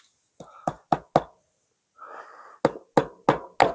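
Hammer driving 1½-inch fence staples into a wooden corner post to fasten woven-wire field fence. There are three sharp blows about a second in, then four more in quicker succession near the end.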